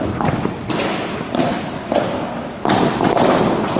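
Padel ball being hit back and forth with solid padel rackets during a rally, about seven sharp hits and bounces in quick irregular succession, each echoing briefly in the hall. The loudest strike comes near the three-second mark.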